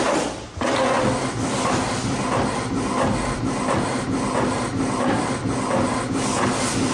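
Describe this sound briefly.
Printer printing a colour page.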